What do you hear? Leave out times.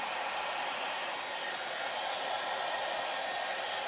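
Yiiho hair dryer blowing steadily on high, its air stream pushing acrylic paint and cell activator outward across a canvas in the bloom technique.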